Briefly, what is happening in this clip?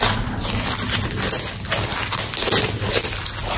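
Hands stretching and squishing clear slime over fluffy pink slime with foam beads, giving sticky crackling and snapping in bursts.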